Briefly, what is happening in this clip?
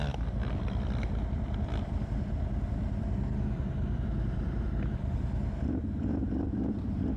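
Can-Am Outlander XMR 1000 ATV's V-twin engine running while being ridden, its pitch rising and falling with the throttle.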